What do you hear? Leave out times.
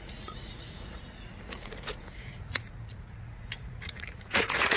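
Gear being handled: nylon backpack fabric and a mesh pouch rustling, and a zip-top plastic bag crinkling, in irregular bursts with scattered clicks.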